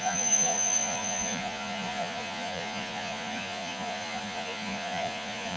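Miele Tango Plus 1800 canister vacuum running with a steady high-pitched whine while nylon tights are drawn into its hose nozzle. The raised pitch is held for the whole stretch, the sign of the fabric choking the airflow at the nozzle.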